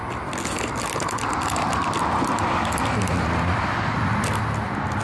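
A vehicle passing on the street: a rush of noise that builds to a peak about two seconds in and then slowly fades, over a low hum, with scattered light clicks.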